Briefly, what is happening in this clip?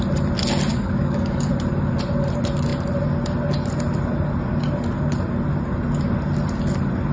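A craft knife blade cutting and prying into a hard bar of soap, giving scattered crisp crackling clicks as small cubes and chips break away, over a steady low hum.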